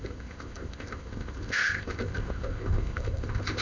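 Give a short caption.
Fishing gear being handled in a small boat: scattered small clicks and knocks.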